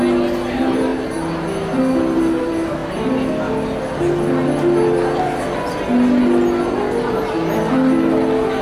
neoscenes: holiday piano for shoppers
Pleasanton, CA, USA, December 2010